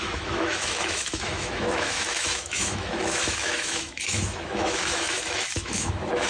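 Clumps of reformed gym chalk crumbled and squeezed by hand into a pile of loose chalk powder: irregular soft crunching and gritty rustling, with a couple of sharper cracks.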